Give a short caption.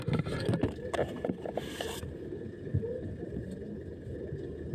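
Mitsubishi Strada Triton pickup's engine running under a heavy load in four-wheel drive on a rough dirt climb.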